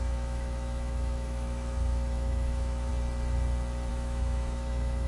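Steady electrical hum with hiss from the recording setup, a strong low drone with higher steady overtones, rising and falling slightly in loudness.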